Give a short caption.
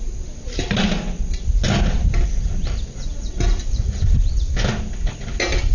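About five sharp knocks or clinks at irregular intervals over a steady low rumble.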